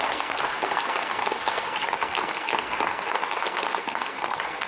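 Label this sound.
applause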